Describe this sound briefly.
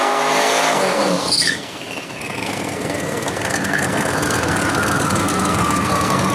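Twin-turbo LS V8 of a Mk1 VW Passat drag car doing a burnout, the engine held at high revs with the rear tyres spinning in smoke.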